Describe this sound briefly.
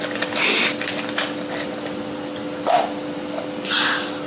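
Light plastic clicks and rustles of a toddler's spill-proof snack cup being handled, small fingers working through the soft flap lid after dry cereal pieces.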